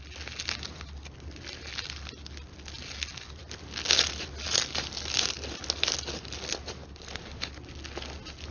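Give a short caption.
Bead-filled slime squeezed and pulled apart by hand.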